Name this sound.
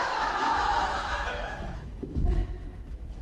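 group voices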